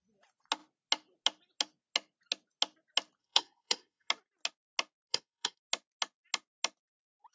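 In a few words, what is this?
knocks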